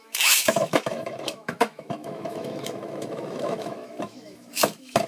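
Beyblade spinning tops launched into a plastic stadium with a loud rip about half a second in, then spinning on the stadium floor with a steady whirr. Sharp clicks come now and then, several in the first two seconds and two close together near the end.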